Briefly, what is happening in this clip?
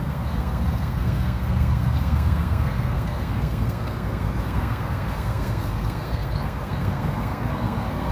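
Wind gusting over the microphone in a steady low rumble.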